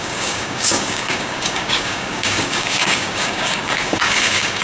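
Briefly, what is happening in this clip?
Tarot cards being dealt and laid down on a cloth-covered table: a string of light, irregular taps and flicks of card on card and on the table.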